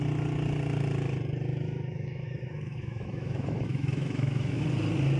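Motorcycle engine running while riding, together with road and wind noise. It eases off around one and a half seconds in and then picks up speed again near the end.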